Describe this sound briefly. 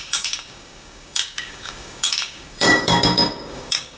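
Metal spoon clinking and scraping against a small glass bowl while scooping out mayonnaise: irregular clinks, some ringing briefly.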